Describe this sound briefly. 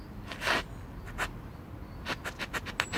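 Soft soles of plush slippers scuffing on concrete a few times as the feet shift.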